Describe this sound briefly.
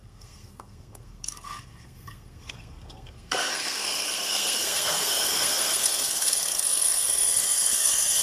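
Makita miter saw with an aluminium-cutting blade notching a Xingfa aluminium T-profile. After a low rumble.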